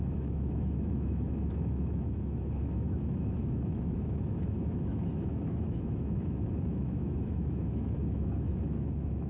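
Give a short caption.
Cabin noise of an Airbus A320 in flight, heard from a window seat over the wing: a steady low roar of its CFM56 engines and the rushing airflow.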